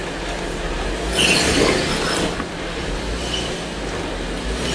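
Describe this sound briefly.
Off-road 4x4's engine running low and steady as it crawls over rocks.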